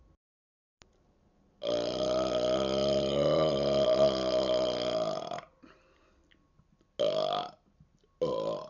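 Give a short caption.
A man burping on command: long, drawn-out, wavering burps.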